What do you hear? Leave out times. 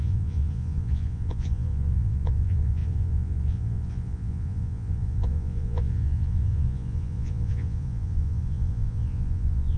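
Honeybees buzzing around the entrance of a plastic Apimaye hive, over a steady low rumble.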